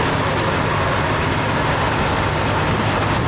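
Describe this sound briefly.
A 15-inch-gauge miniature train running slowly, heard from aboard an open passenger car: a steady low running hum.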